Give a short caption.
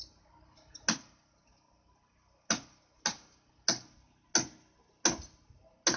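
Sharp hand-hammer blows at a rebar site: one strike.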